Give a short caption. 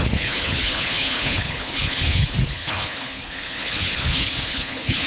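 Departing steam locomotive hissing steadily as steam vents from its open cylinder drain cocks, with a low rumble of the moving train.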